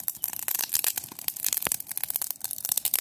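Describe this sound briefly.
Wood fire burning in an open fire pit, crackling steadily with a dense stream of sharp snaps and pops.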